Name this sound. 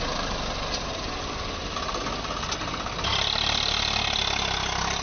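diesel engine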